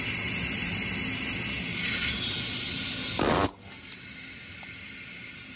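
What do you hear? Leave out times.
Pneumatic air hammer with a chisel bit, hammering at the fan clutch's threaded mount on the water pump shaft of a Ford 5.4 3V to break it loose.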